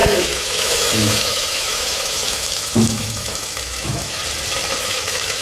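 Chopped onion and garlic sizzling in hot oil in an aluminium pressure cooker pan. The sizzle flares up at the start as the food goes in, then settles to a steady hiss.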